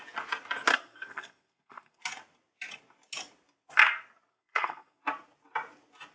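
A string of irregular light clicks and taps from a screwdriver and small screws working against a metal licence-plate bracket as the cover's screws are backed out.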